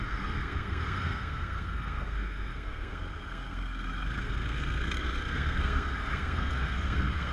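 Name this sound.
dirt bike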